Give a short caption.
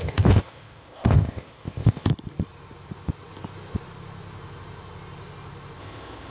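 Inside a double-decker bus.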